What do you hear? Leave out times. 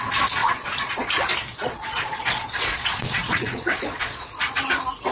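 Chickens clucking softly, with feeding catfish splashing and slapping at the pond surface.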